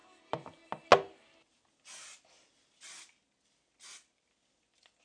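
A few sharp knocks about a second in, then three short hisses of an aerosol hairspray can being sprayed onto hair, about a second apart.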